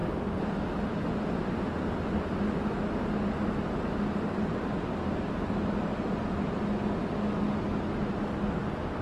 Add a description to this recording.
Walking Festival of Sound, 13 October 2019, Industiral units, electrical noise/hum, 3 in a row.